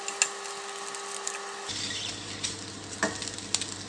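A silicone spatula and a metal turner scraping and clicking against a stainless steel frying pan as an omelette is broken into pieces, over a light sizzle from the hot pan. The utensil clicks stop about one and a half seconds in, leaving the steady sizzle with one more tap a little later.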